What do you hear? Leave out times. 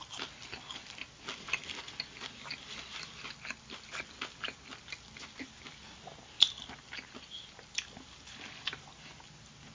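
Close-miked mouth sounds of a person biting into and chewing a bacon cheeseburger: many small, irregular wet clicks and smacks.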